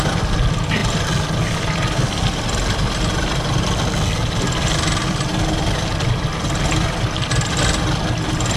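Twin outboard motors on a fishing boat running at low speed: a steady low rumble with a faint hum.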